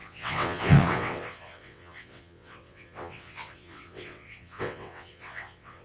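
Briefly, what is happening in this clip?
Water splashing and sloshing in a shallow bathtub as a group of week-old ducklings swim and paddle.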